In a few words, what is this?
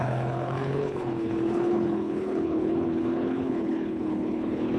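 race car engine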